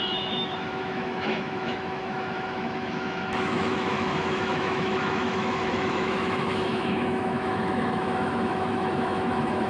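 Heavy diesel construction machines running steadily, a low engine drone with a steady hum-like tone over it. The sound gets suddenly louder about three and a half seconds in.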